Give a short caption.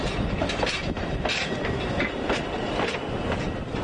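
Narrow-gauge railway coaches rolling past, their wheels clattering over the rail joints with scattered sharp clicks over a steady rumble.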